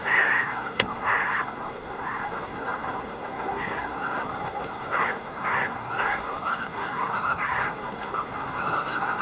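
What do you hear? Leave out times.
A flock of wild birds calling.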